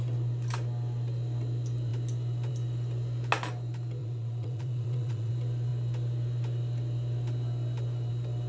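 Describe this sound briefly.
Industrial sewing machine with its motor humming steadily, broken by short bursts of noise from stitching and handling the fabric while an invisible zipper is sewn in.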